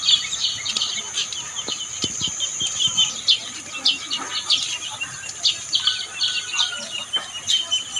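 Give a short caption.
Small birds chirping in quick, repeated high notes over a steady high-pitched tone.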